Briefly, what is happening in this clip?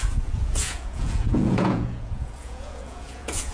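A wooden door being handled, with a run of irregular knocks and clatters over a low steady hum.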